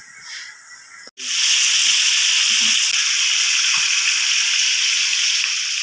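Marinated chicken pieces frying in hot oil in a pan: a loud, steady sizzle that begins abruptly about one and a half seconds in, with a few light knocks as a spatula turns the pieces.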